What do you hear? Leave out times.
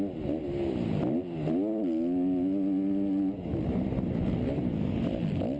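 Motocross bike engine heard up close from on board, revving hard and falling back again and again as the rider accelerates, shifts and rolls off through the ruts and jumps.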